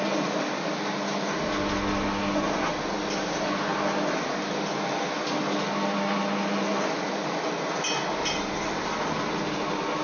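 Handheld electric kitchen mixer running in a bowl, its motor hum starting and stopping, with a few sharp clicks about eight seconds in.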